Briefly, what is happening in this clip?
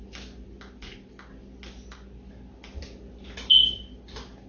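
Bare hands rubbing seasoning paste over and under the skin of a raw whole turkey: faint wet squishes and rubbing.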